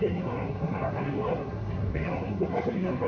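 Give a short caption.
Voices talking over a steady low running noise inside the cab of the Kalayang driverless airport skytrain.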